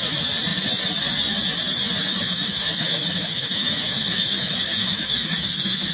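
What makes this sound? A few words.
ambience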